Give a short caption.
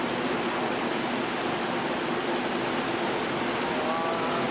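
Boat engine running with a steady low hum under a continuous rush of wind and water noise.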